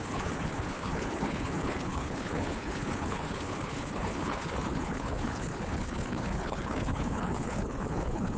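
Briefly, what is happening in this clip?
Suzuki V-Strom 250 motorcycle engine accelerating hard for a top-speed run.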